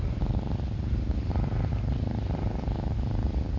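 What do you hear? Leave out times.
Bengal cat purring, a faint, steady low purr.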